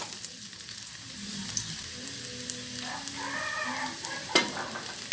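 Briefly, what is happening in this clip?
Chopped shallots sizzling in hot oil in a wok, with a metal spatula scraping and clicking against the pan as they are stirred.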